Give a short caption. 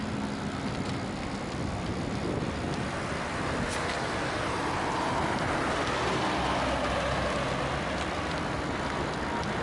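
Road traffic beside a moving bicycle: steady road noise.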